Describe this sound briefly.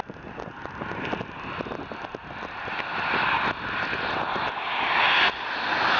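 Boeing 737-800's CFM56-7B turbofan engines at approach power as the jet passes low overhead on final approach, gear down.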